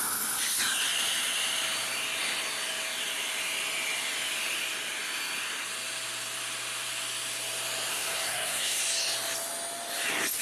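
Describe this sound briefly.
Shark hand vacuum running continuously.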